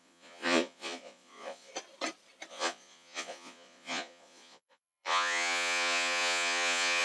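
A wire whisk scraping and tapping in a glass bowl of batter in quick, irregular strokes. After a brief break, an electric hand mixer starts up: its motor whine rises quickly and then runs steadily as the beaters mix the batter.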